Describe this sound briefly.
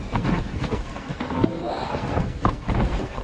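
Mountain bike riding down a rocky, leaf-strewn trail: tyres rolling over dry leaves and rock, with a constant clatter of clicks and knocks from the bike.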